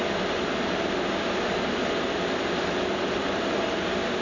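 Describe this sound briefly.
1952 Bullard Cutmaster vertical turret lathe running, its 36-inch table and four-jaw chuck turning under power: a steady machine hum with several constant tones over a noisy wash.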